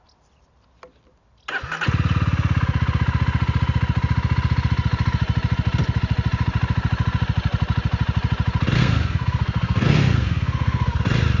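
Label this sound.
motorcycle engine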